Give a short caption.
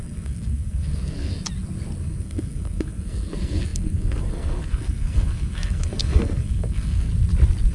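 A small wood campfire burning with scattered sharp crackles, over a steady low rumble.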